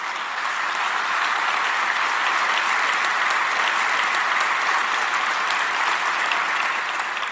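Audience applauding: dense, steady clapping that eases slightly near the end and then cuts off abruptly.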